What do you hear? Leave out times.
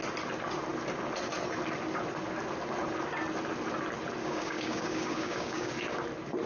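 Green curry with chicken simmering in an aluminium pot, bubbling with scattered small pops.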